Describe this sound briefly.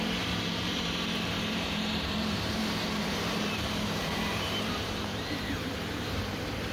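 Small waves washing onto a sandy beach, with wind on the microphone and a steady low hum underneath.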